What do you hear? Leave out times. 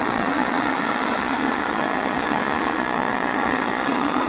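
Model freight trains running on the layout: a steady mechanical rumble and hum that holds level throughout.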